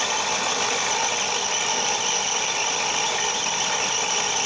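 Small electric food chopper's motor running steadily as it grinds chili spice paste, cutting off sharply at the very end.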